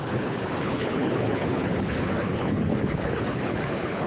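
Sea waves surging and breaking against a rocky shore, a steady loud wash of surf, with wind buffeting the microphone.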